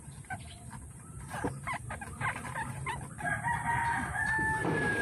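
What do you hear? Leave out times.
A rooster crowing.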